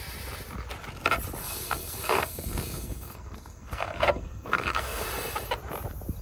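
Large latex balloons being handled and rubbed, the rubber giving off short squeaks and creaks several times over a low rumble of wind on the microphone.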